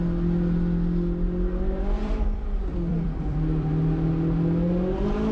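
McLaren 675LT's twin-turbo V8 running under load on a twisting road, heard from inside the cabin. The engine note holds steady, drops a little over one and a half seconds in and stays lower, then climbs again near the end.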